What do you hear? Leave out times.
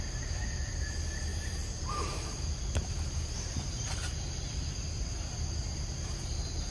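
Steady chorus of forest insects, two constant high-pitched tones running unbroken, with scattered faint clicks.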